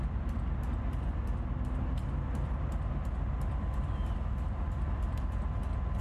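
Diesel road-switcher locomotive engine running steadily with a deep low hum, a faint steady whine above it and rapid light ticks several times a second.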